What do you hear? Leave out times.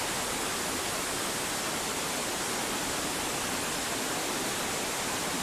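Whitewater rushing steadily over a bedrock waterfall drop, an even wash of water noise.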